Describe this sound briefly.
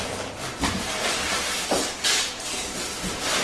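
Hands rummaging in a cardboard box and lifting out packed accessories.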